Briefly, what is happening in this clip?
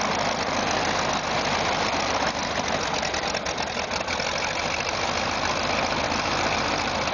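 Waco QCF biplane's radial engine and propeller running steadily during a ground run-up.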